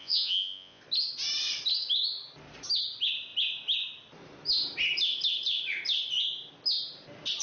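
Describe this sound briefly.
Leafbird (chim thanh tước) singing.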